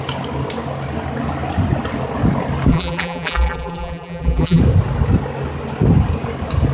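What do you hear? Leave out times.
Adjustable wrenches clinking against a brass union fitting on an AC refrigerant line as it is tightened: scattered sharp metal clicks and a few duller handling knocks, over a steady low hum.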